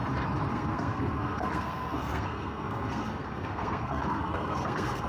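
Passenger train rolling slowly into a station, a steady running noise from the coaches with a few faint clicks from the wheels.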